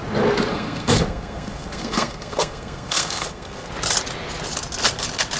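A bench drawer pulled open with a sharp knock about a second in, then a scatter of light clicks and clinks as hands rummage through pens and small metal tools in a plastic basket inside it.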